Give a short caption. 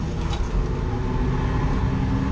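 BMW 323ti's 2.5-litre straight-six heard from inside the cabin under hard driving, its pitch climbing steadily as it pulls through the revs.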